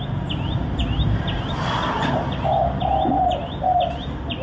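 Birds calling: one repeats a short chirp about twice a second, over lower, longer cooing notes.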